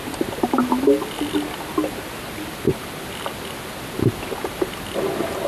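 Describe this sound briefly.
Underwater sound picked up through a camera housing: a faint steady hiss with scattered sharp clicks and knocks and short bursts of bubbly gurgling.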